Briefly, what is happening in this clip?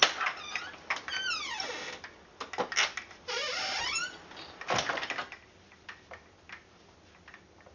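A house door being unlatched and swung open on squeaky hinges, giving two long creaks that fall in pitch.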